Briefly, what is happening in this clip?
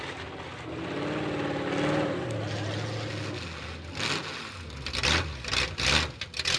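Ford mega mud truck's V8 on open headers, loud, revving up and down over and over as it drives.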